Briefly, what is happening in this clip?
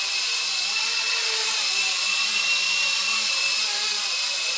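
Blade 120 SR micro RC helicopter in flight: a steady high-pitched motor and rotor whine under a lower rotor buzz, its pitch wavering slightly as the throttle changes.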